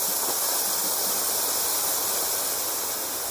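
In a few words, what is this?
firework fountain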